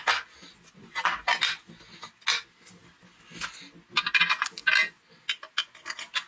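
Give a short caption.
Hand reassembly of an angle grinder: scattered sharp clicks and taps of its plastic housing and metal parts, with stretches of rapid rasping as a screwdriver turns screws into the housing.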